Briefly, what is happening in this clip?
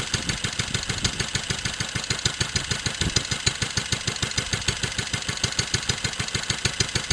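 Wolseley WD 8 single-cylinder side-valve petrol stationary engine running steadily with an even, quick beat, running on after its fuel has been turned off.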